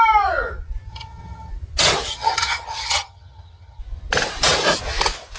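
A person's long drawn-out shout, held steady and then falling in pitch as it dies away about half a second in. It is followed by two spells of close rustling, someone pushing through dry prairie grass and brush.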